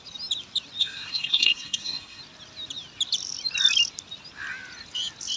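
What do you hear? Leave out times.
Brown prinia nestlings begging for food.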